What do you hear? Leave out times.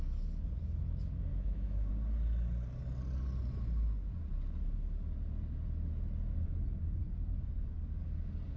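Steady low rumble of a car driving slowly in city traffic, with the noise of the surrounding vehicles.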